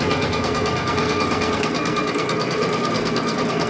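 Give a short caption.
Brother BP3600 embroidery machine sewing steadily at a fast, even stitch rate over a steady motor whine. It is running the tack-down line that fixes the patchwork fabric to the stabiliser in the hoop.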